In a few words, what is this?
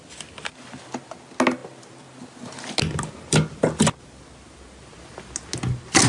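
slime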